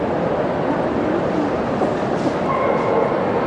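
Busy dog-show hall din: a steady murmur of many voices with dogs barking in the hall, and a brief high tone about two and a half seconds in.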